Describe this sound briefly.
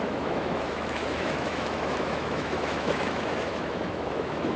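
Rough ocean waves and churning water, with boat engines running steadily underneath.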